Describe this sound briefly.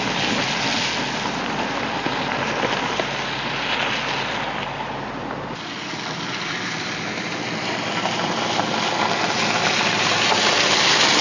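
Opel Mokka X compact SUV driving on a gravel road: engine and tyres crunching over the loose surface.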